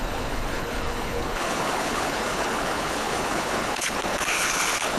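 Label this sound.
running water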